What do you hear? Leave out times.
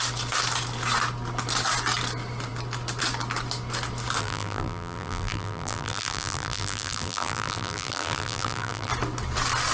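Foil wrappers of MVP hockey card packs crinkling and tearing as gloved hands open them and pull the cards out, in irregular crackly spurts.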